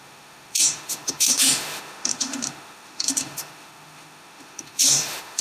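A pick scraping and clicking in the threads of an air hose quick coupler part as it is turned slowly by hand in a lathe chuck, chipping out old, brittle Loctite thread sealant. Irregular short scrapes and sharp clicks, the loudest about a second in and again about five seconds in.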